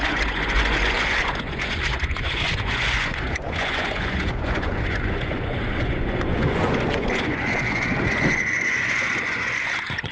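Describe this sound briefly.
Rough sea water rushing and splashing right against a small camera at the waterline, with a steady high whine throughout.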